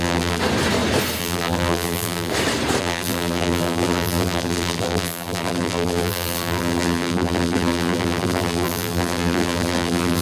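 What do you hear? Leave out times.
Covered hopper cars of a freight grain train rolling past close by: a steady rumble of steel wheels on the rails with continual clicking as the wheels pass over the track.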